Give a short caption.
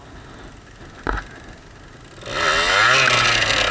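Kawasaki dirt bike engine revved hard while the bike is bogged in a muddy ditch.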